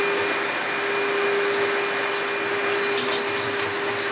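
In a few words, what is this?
vacuum cleaner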